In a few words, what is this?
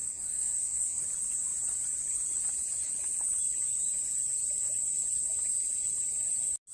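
insects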